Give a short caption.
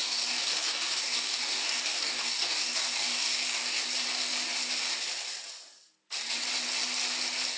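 Hand blender with a chopper bowl grinding dry, toasted sandwich-bread slices into breadcrumbs. It runs in five pulses.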